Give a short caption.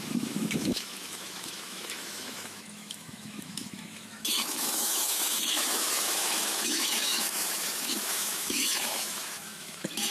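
Egg and grated carrot frying in a large black kadai, sizzling loudly while a steel spatula stirs, scrapes and clinks against the pan.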